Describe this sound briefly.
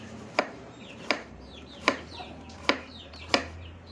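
Kitchen knife slicing bitter melon on a wooden chopping board.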